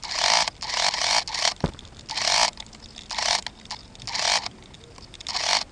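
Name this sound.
sewing machine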